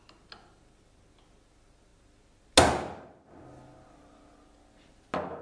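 Hammer striking a steel punch held against a forged knife blank: a few small clicks, then two sharp metallic strikes about two and a half seconds apart, each ringing briefly. The first strike is the louder.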